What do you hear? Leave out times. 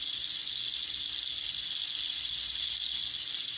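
Cholla cactus rain stick tilted slowly, its fill trickling down inside as a steady hissing patter like falling rain.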